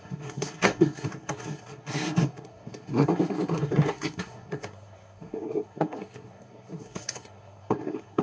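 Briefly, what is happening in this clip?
Cardboard boxes being handled and packed: flaps scraping and folding, with knocks and thumps, coming in bursts with short pauses between them.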